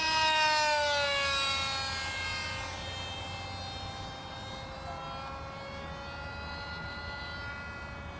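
Brushless electric motor of a radio-controlled model plane whining as the plane makes a fast low pass. The pitch falls sharply as it goes by, loudest about half a second in, then settles to a steady whine as it flies off.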